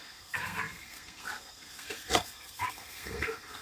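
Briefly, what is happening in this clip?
A Rottweiler and a puppy play-fighting: short, irregular bursts of growling with an occasional bark, quieter stretches between.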